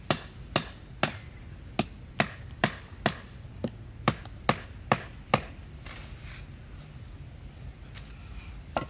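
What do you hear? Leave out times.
A wooden stick pounding wooden stakes into the ground.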